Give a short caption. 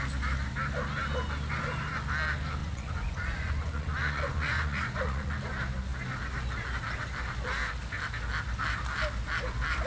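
A flock of ducks quacking, many short calls overlapping without pause.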